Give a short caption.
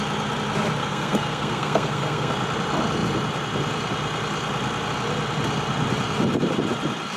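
Tow truck engine running steadily, powering the winch that drags a waterlogged car up the riverbank. The drone holds even throughout, with a faint steady whine above it.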